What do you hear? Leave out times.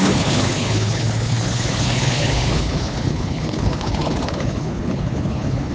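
A Toyota pickup's engine running as it drives through road floodwater, its wheels throwing up spray with a loud hiss of splashing water.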